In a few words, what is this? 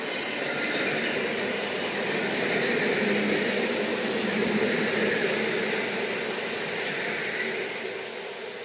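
train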